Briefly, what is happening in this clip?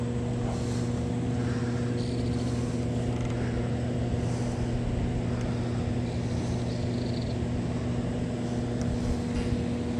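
Steady low electrical hum over a low rumble, unchanging throughout.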